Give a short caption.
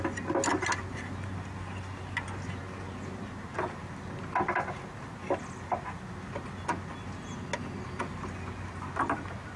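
Irregular metal clicks and clinks, some in quick clusters, as an aftermarket horn and its steel mounting bracket are handled and fitted onto a bolt on a car's radiator support, over a steady low hum.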